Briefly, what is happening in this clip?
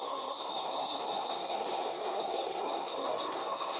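Live-steam garden-railway model of the Rügen narrow-gauge locomotive 99 4633 (Herrmann kit) running past with its coaches: quick steam exhaust beats and wheels rattling over the rails.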